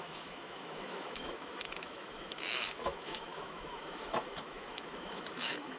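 A steady high insect drone over the even rush of fast river water, with a few light clicks from a fishing rod and spinning reel being handled in the middle of the stretch.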